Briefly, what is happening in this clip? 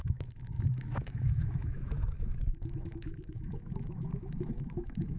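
Muffled underwater water noise picked up by a camera held below the surface: a low, uneven rushing and sloshing with scattered knocks against the camera.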